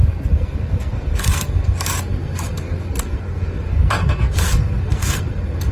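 Handling noise as the new chainsaw and its parts are worked over by hand: about six short scraping rasps and clicks spread over a few seconds, over a low steady background rumble.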